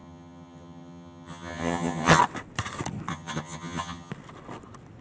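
Handling noise of the camera being grabbed and moved. A rustle builds, then a sharp loud knock comes about two seconds in, followed by a quick run of clicks and bumps for a couple of seconds.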